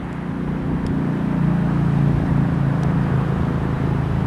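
Alco RS-1 diesel locomotive engine running as it shoves its train toward the crossing: a steady low drone that swells a little about one and a half seconds in.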